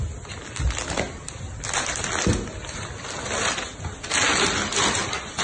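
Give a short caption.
Soft silk saree being unfolded and spread out by hand on a hard floor.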